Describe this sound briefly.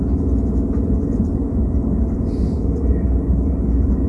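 Steady low rumble of a KTX high-speed train running at speed, heard from inside the passenger cabin.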